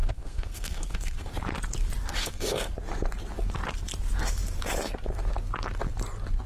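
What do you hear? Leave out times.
Eating a chocolate-filled cream puff: repeated bites into the crumbly pastry shell and chewing, as irregular short crunches and mouth sounds over a steady low hum.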